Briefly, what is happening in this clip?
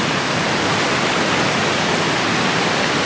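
Steady rushing of flowing water, even and unbroken, with no other sound standing out.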